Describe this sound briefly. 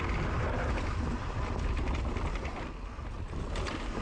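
Riding noise of a Husqvarna electric mountain bike on a rough trail: wind buffeting the camera microphone over the rumble and rattle of the tyres and bike, with a faint steady whine, rising and easing as the pace changes.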